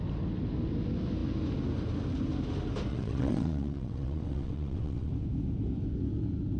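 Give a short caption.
UMP dirt modified's V8 racing engine heard on board at speed on a dirt oval, its pitch rising and falling as the throttle comes on and off.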